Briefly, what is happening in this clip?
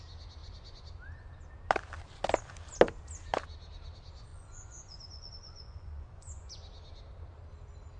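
Birds chirping and calling in woodland over a low steady background noise.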